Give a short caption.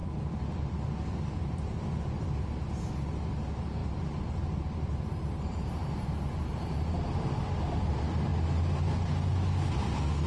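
Cummins ISL9 inline-six diesel of a NABI 40-SFW transit bus with a ZF Ecolife six-speed automatic, heard from inside the cabin.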